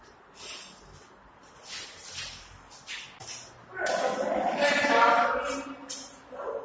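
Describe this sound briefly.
Footsteps scuffing on gritty concrete stairs, irregular short scrapes.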